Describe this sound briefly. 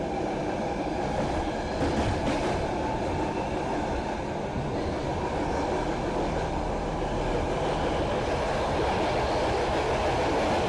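A Stockholm Metro C6 train car running on the rails, with a steady rumble and a few sharp clicks from the wheels.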